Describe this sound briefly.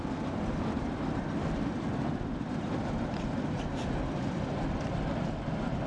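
ChME3 shunting diesel locomotive, with its six-cylinder diesel engine running steadily under load, hauling a freight train of container flatcars at low speed. The wagon wheels click over the rail joints.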